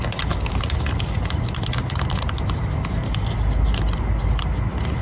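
Crinkling and light clicking from a plastic parts bag being handled, thick in the first couple of seconds and thinning out after, over a low steady rumble.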